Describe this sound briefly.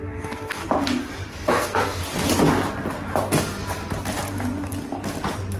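Cardboard firecracker boxes in plastic shrink-wrap being lifted and shifted in a cardboard carton.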